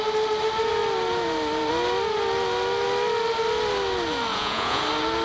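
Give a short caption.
Walkera Rodeo FPV racing quadcopter's motors and propellers whining in flight. Several close pitches rise and fall together with throttle changes, dipping sharply again and again.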